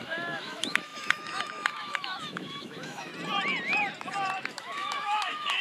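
Several distant voices calling and shouting across an outdoor soccer field, overlapping, with a few sharp clicks a little after half a second in.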